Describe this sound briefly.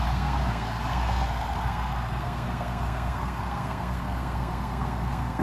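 Road traffic on a nearby road.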